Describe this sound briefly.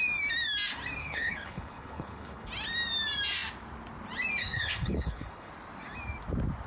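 Yellow-tailed black cockatoos calling.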